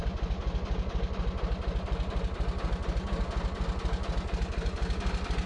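Tractor engine idling steadily, with an even, rapid throb.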